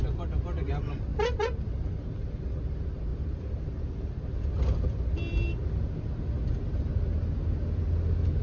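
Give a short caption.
Heavy truck's diesel engine droning steadily, heard from inside the cab while driving.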